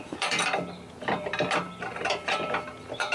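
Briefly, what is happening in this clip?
Steel U-bolts, nuts and washers clinking and rattling against a steel spare tire carrier bracket and square bumper as they are fitted by hand.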